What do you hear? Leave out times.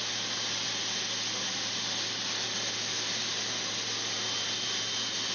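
A twin-engine widebody jet airliner's turbofan engines running at taxi power as it moves past. The sound is a steady loud rush with a thin high whine held on one note.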